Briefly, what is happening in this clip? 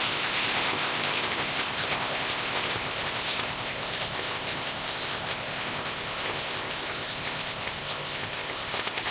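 Steady autumn rain falling, with scattered close drops ticking now and then.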